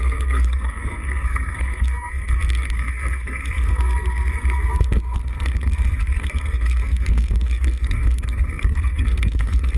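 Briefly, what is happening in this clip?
Mountain bike riding fast down a dirt and gravel forest trail, recorded on a camera riding with it: heavy wind rumble on the microphone over tyre noise on the loose surface and frequent rattles and knocks from the bike over rough ground.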